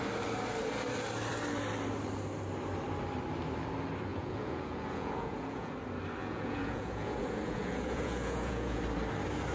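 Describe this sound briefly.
Several dirt-track stock car engines racing around the oval, a steady loud drone whose pitch keeps rising and falling as the cars accelerate and lift through the turns.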